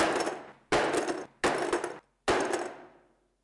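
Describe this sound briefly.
Hammer blows on a metal tool held against a board.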